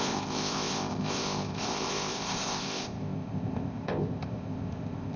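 Ratchet wrench with a socket spinning a bracket bolt in, its pawl buzzing in four quick strokes over the first three seconds, then a single sharp click about four seconds in.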